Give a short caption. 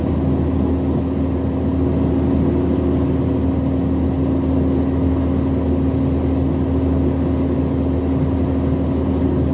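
New Flyer XD60 Xcelsior articulated bus running steadily.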